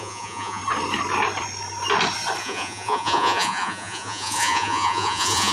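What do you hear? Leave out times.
Diesel engines of a JCB 3DX backhoe loader and a Sonalika tractor running steadily, with knocks, rattles and scraping as soil is loaded into the tractor's steel trolley.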